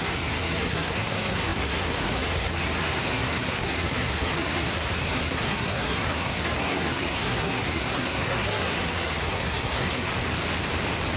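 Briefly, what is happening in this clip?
Loud, steady rush of airflow over a camera mounted under the wing of a Cessna 162 Skycatcher in flight, drowning out any engine or propeller sound.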